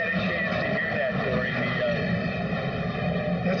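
Fighter jet flying low overhead, a steady engine sound heard under voices.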